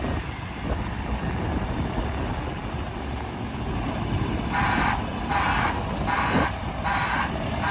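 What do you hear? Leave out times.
Bell B20E articulated dump truck's diesel engine running with a steady low rumble.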